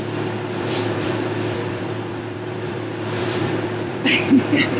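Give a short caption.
Steady low room hum, with a few brief soft noises from two small dogs jostling over a chew stick on a blanket.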